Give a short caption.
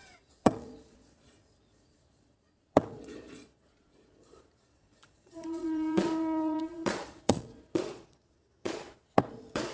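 Heavy knife chopping chicken on a wooden stump block.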